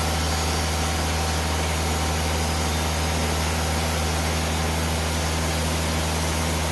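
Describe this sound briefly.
Timberking bandsaw mill's engine running steadily under load while its band blade saws through a log.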